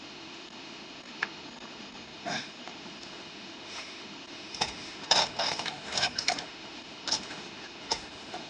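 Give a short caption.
Irregular small clicks, scrapes and knocks of a metal hairpin being handled on a wooden floor and a wheelchair being moved, over a steady faint hiss.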